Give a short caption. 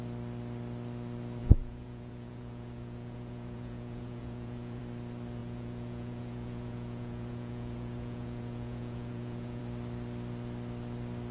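Steady electrical mains hum with a buzzy edge, under the blank end of a home videotape.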